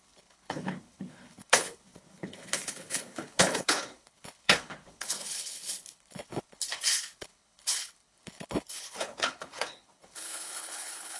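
Scattered clinks and knocks of utensils against dishes and bowls, some in quick clusters. A steady hiss with a faint hum takes over for the last two seconds.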